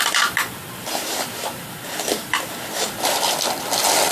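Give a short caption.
Round beads being handled and added to homemade slime.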